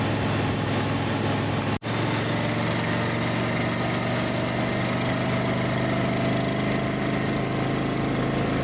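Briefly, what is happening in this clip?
Motorcycle engine running steadily under way, with a steady rush of wind noise.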